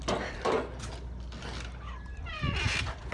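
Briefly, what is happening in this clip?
Glass storm door being opened and pulled shut: sharp knocks and latch clicks.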